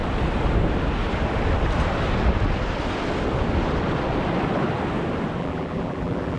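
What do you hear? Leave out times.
Whitewater rapid rushing and churning around a kayak, heard from the boat itself, with water splashing at the bow.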